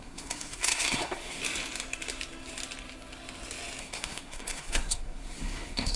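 Small packets of gemstones crinkling and rustling as they are handled and searched through, with scattered light clicks and taps.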